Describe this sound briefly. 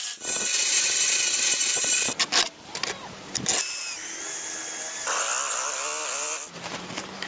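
A rapid series of metalworking sounds cut one after another.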